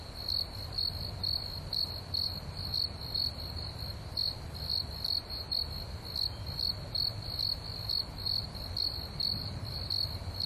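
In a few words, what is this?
cricket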